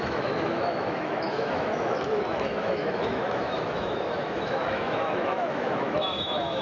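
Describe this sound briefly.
Basketballs bouncing on a hardwood court amid a babble of voices, echoing in a large sports hall.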